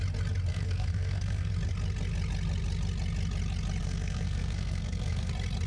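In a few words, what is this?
boat engine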